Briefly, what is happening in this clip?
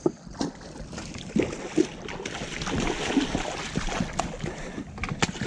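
Water splashing and sloshing as a large bat ray is brought into a landing net.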